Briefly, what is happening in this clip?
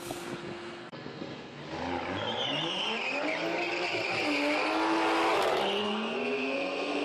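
Supercar engines revving hard, the pitch climbing and falling again and again, with abrupt changes where separate clips are cut together.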